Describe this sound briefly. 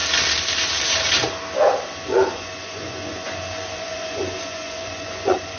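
Stick-welding arc crackling and sizzling as a Truper SOIN-110/130 inverter welder burns a 1/8" E6013 rod on 14-gauge steel sheet.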